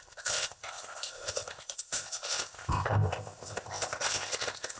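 Small cardboard blind box being cut and pulled open by hand: scraping, tearing and rustling of thin card in short irregular bursts, with a dull knock about three seconds in.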